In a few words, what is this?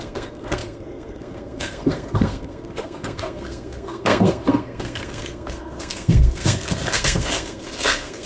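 card pack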